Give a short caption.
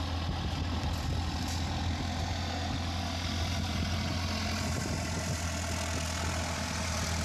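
Light single-engine propeller aircraft taxiing past, its piston engine and propeller running at low taxi power as a steady drone with a constant low hum.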